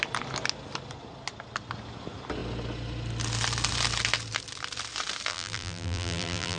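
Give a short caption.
A car tyre rolling slowly over objects and crushing them, with the car's engine idling low throughout.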